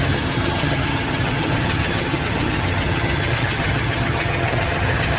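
1976 Chevy Blazer's carbureted engine idling steadily under the open hood.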